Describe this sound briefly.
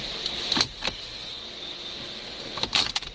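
Jeep's plastic dashboard trim bezel being pulled off.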